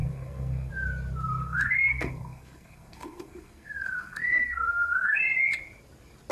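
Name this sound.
thrush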